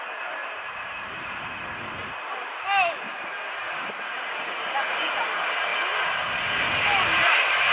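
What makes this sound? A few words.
jet airliner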